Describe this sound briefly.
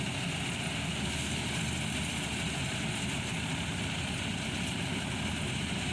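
John Deere 5055E three-cylinder turbo diesel running steadily under load, powering a tractor-mounted combine harvester as it cuts paddy in muddy ground.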